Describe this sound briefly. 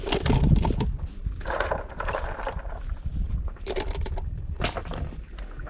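Hands working in a plastic basin of water and handling a plastic bottle of dried kashk, with irregular splashing, rustling and a few soft knocks.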